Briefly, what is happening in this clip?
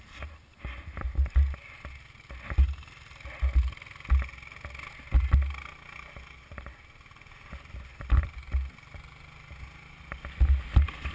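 Gusty wind buffeting the microphone of a helmet-mounted action camera.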